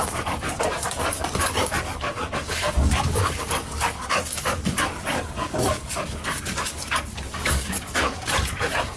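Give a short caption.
Dogs panting hard during rough play-wrestling, with many short scuffing clicks as they tussle.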